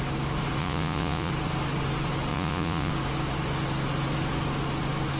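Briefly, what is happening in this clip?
Helicopter engine and rotors running steadily: an unchanging loud drone with a strong low hum.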